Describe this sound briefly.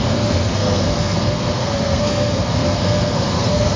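Airliner cabin noise in flight: a steady drone of engines and airflow with a constant humming tone running through it.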